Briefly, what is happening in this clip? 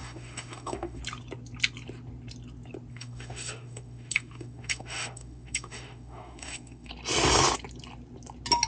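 Close-miked chewing and wet mouth clicks from a person eating ramen noodles, over a steady low hum.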